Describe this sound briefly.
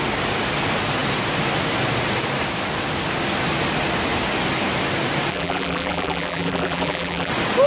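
Heavy rain pouring down steadily, a dense even hiss.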